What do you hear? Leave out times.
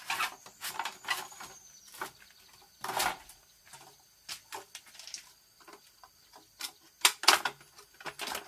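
Irregular knocks, taps and clatter of bamboo being worked by hand, some strikes sharp with a brief ring after them.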